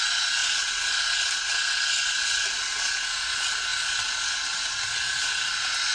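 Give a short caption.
Cordless three-head rotary electric shaver running with a steady high-pitched buzz as it is pressed against chin and neck stubble, dry-shaving without cream.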